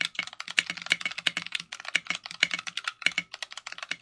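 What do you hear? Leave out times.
Fast, continuous typing on a compact mechanical keyboard: a dense run of key clacks at about 90 words a minute.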